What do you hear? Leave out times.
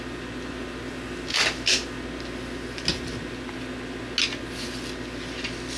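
A shot from a traditional bow.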